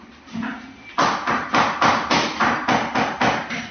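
Hammering: a run of sharp strikes, about two to three a second, that pauses briefly, starts again a little over a second in and stops near the end.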